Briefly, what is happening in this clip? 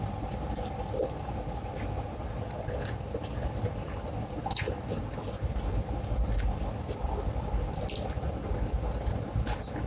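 Close-up wet eating sounds of someone eating rice and fried fish by hand: irregular lip smacks and chewing clicks, with a faint steady hum underneath.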